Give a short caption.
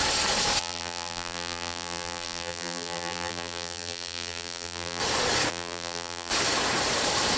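Steam hissing steadily from BR Standard Class 7 Pacific No. 70000 'Britannia' standing in steam.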